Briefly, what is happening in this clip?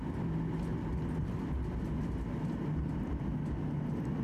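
Cabin noise of a Boeing 737-800 taxiing at low thrust: a steady drone and low rumble from its CFM56-7B engines and rolling airframe.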